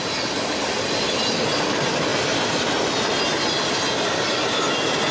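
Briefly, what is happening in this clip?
Freight train cars (covered hoppers and tank cars) rolling past close by: a steady loud rumble and clatter of steel wheels on rail, with a faint high wheel squeal wavering through it.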